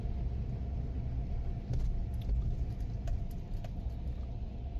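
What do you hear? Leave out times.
Steady low rumble of a car driving on a snowy road, heard from inside the cabin.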